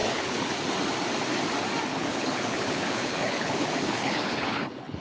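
Rushing water of a rocky mountain stream: a steady, loud rush that drops abruptly to a quieter level about four and a half seconds in.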